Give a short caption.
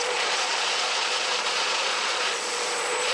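Engine-driven disc wood chipper running under load as logs are fed in one after another, chipping them and blowing chips out of its chute. A loud, steady mechanical din with a steady whine, broken by frequent short cracks.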